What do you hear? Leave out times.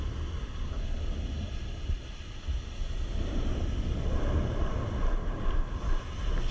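Ocean surf washing up a sandy beach, with wind buffeting the microphone as a low rumble.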